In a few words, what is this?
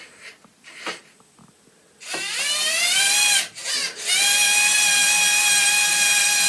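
electric motor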